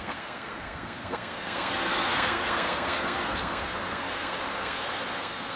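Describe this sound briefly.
Massed burning matchsticks hissing and crackling.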